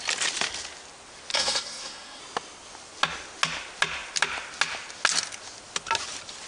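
A wooden baton knocking on the spine of a Takumitak Takumi fixed-blade knife to split wood: about seven sharp knocks, a little over two a second, starting about three seconds in, after a brief rustle of handling.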